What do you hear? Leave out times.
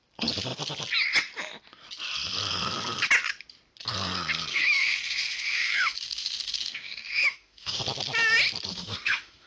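A pet animal vocalizing in a string of short, raspy bursts, with low growly stretches and a few wavering cries.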